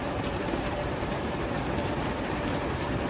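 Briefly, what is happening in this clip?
Steady rain falling, with scattered sharper drop hits.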